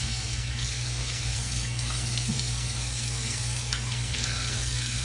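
Tap water running steadily into a bathroom sink while shaving lather is rinsed off a face.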